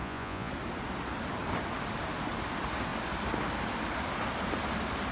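Mountain stream running over rocks: a steady rush of water that grows a little louder about one and a half seconds in.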